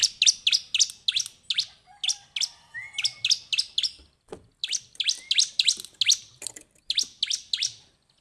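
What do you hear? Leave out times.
Bar-winged prinia (ciblek) singing vigorously.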